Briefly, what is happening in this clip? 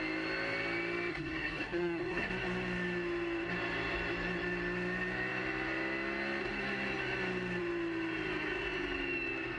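Race car engine heard from inside the cockpit at speed, its pitch climbing and falling again and again as the car accelerates and slows for corners. A steady high whine runs over it.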